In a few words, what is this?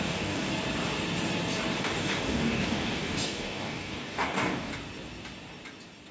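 production machinery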